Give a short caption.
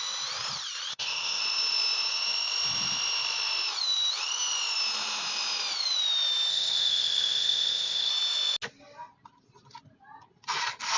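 Electric hand drill whining as it bores into a curled steel strip clamped in a bench vise, its pitch dipping and rising as the load changes.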